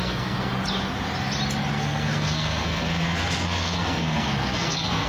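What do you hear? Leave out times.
Small birds chirping in short, repeated high calls over a steady low hum.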